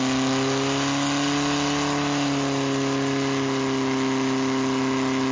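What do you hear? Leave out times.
Portable fire pump's engine running hard at high revs while pumping water out to the hose lines.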